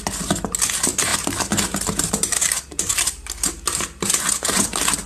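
Spatula stirring cake batter in a stainless steel mixing bowl: quick, irregular scraping and clicking of the spatula against the metal, with a short pause about three seconds in.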